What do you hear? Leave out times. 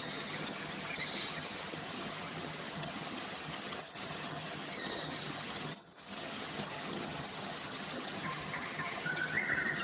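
Forest birds chirping: many short, high chirps follow one another throughout, over a faint steady background.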